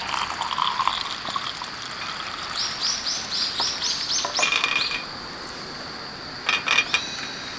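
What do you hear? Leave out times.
Steady, high chirring of crickets, with scattered sharp clicks, clinks and knocks of camp gear being handled over it.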